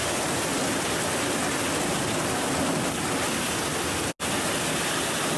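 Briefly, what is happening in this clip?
Heavy rain pouring down in a steady, dense hiss.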